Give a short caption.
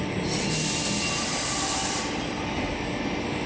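Sanyo Electric Railway 3000-series electric train running into the platform and braking to a stop, its running noise growing louder as it draws near.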